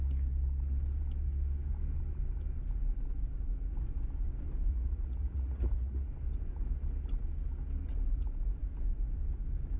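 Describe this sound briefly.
Jeep Gladiator Rubicon driving slowly on a dirt road: a steady, loud low rumble of engine and tyres, with scattered short knocks and ticks.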